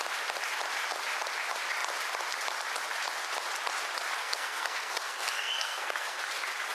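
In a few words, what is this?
applause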